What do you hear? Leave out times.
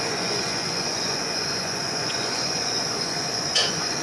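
Steady low hiss with a faint high whine, a background that is there the whole time.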